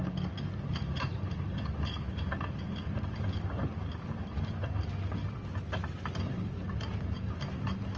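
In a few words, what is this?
bench vise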